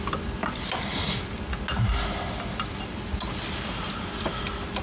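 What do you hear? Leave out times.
Scattered light clicks and small knocks as a gloved hand works a bracket free of its clip on a coolant hose in an engine bay.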